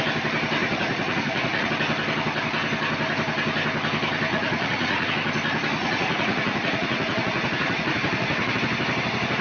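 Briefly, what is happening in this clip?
Vertical band sawmill running steadily as its blade rips lengthwise through a log, the machine's drive hum under the constant rasp of the blade in the wood.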